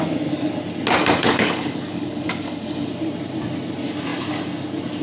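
A metal utensil knocking and clinking against a stainless steel cooking pot: a quick run of four or five sharp knocks about half a second in, and one more a second later, over a steady low hum.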